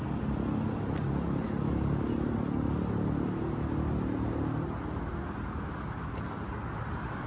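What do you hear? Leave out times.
Road traffic passing along a city street.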